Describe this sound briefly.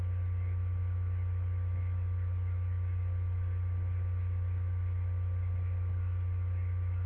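Steady low electrical hum with a faint background hiss, unchanging throughout.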